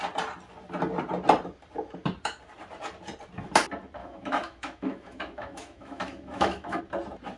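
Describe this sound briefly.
PG29 plastic cable glands being fitted into the holes of a plastic enclosure: irregular clicks, rattles and scraping of plastic parts as the lock nuts are worked on from inside.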